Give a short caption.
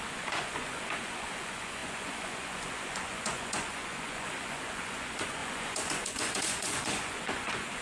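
Sharp knocks and taps on bamboo as floor slats are worked by hand, coming in three quick clusters of several strikes each, over a steady rushing hiss of a nearby river.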